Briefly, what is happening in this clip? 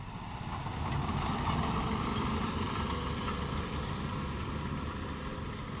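Engine of a WWII Steyr RSO tracked tractor pulling away.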